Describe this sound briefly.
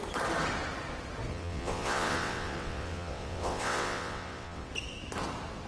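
Squash rally.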